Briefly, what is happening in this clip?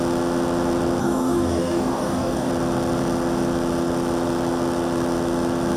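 Motorcycle engine of a homebuilt para trike driving its propeller in flight, running steadily under power.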